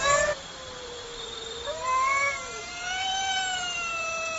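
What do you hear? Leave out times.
Domestic cat yowling.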